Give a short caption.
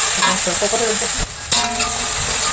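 Chopped onion sizzling in hot oil in a wok, stirred with a slotted metal spatula that scrapes and clicks against the pan now and then.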